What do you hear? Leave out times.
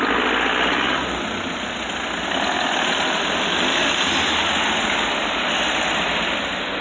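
Road traffic: a steady stream of cars passing on a wet road, engines running and tyres hissing on the wet asphalt.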